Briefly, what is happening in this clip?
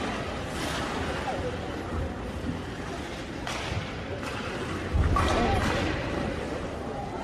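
Ice hockey arena crowd: spectators shouting and chattering over the rink's echoing noise, with sharp knocks from sticks, puck and boards.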